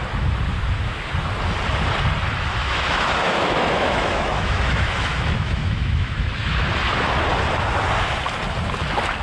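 Small waves breaking and washing up a sandy beach, the surf rising and falling every few seconds, with wind rumbling on the microphone.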